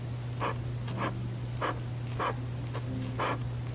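Posca paint marker tip stroking on paper: about five short, faint strokes roughly half a second apart, over a low steady hum.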